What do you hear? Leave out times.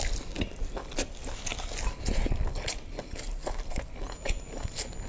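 Close-miked chewing and biting of crusty baked food.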